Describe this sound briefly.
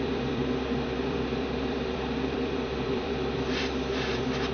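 Airbrush compressor running with a steady motor hum, with a high hiss of air from the airbrush that stops and starts again several times as the trigger is worked.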